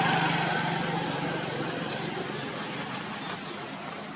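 A motor vehicle's engine running steadily and fading away over the first two seconds, leaving a steady outdoor hiss.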